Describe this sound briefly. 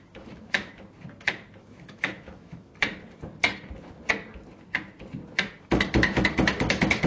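Bladed meat tenderiser with 48 steel blades and return springs being pressed down again and again into raw meat on a plastic cutting board: a string of sharp clacks.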